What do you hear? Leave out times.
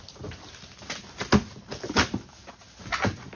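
A cardboard box being cut open and its flaps pulled apart.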